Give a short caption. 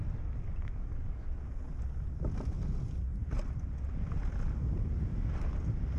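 Wind buffeting a bike-mounted camera's microphone during a mountain bike descent on a dirt trail, with a constant low rumble from the tyres on the ground and scattered knocks and rattles as the bike rides over bumps and stones.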